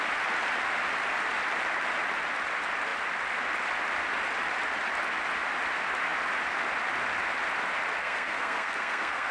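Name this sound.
applause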